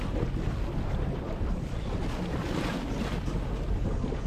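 Wind buffeting the microphone over the steady rush of sea water around a moving sportfishing boat.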